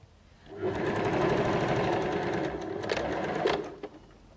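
Electric domestic sewing machine stitching a seam, starting about a second in and running steadily with a fast even stitch rhythm for about three seconds, then stopping with a few sharp clicks.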